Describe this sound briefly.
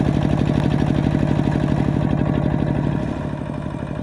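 Kubota RT120 single-cylinder diesel engine of a walk-behind two-wheel tractor running steadily while the tractor works through a flooded rice paddy.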